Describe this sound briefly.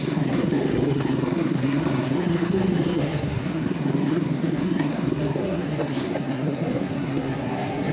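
A motor vehicle's engine hums steadily.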